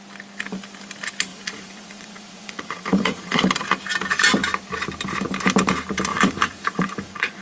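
Light clicks, taps and rattles of hands fitting a metal reflector into an LED floodlight's metal housing and pushing the wires into place. A few separate clicks come first, then a busy run of handling noise from about two and a half seconds in, over a faint steady hum.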